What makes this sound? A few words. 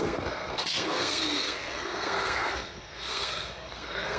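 breathing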